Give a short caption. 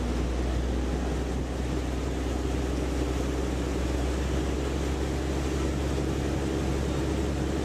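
River express boat's engine heard on board, running steadily under way with a low drone, over a constant rush of water and wind.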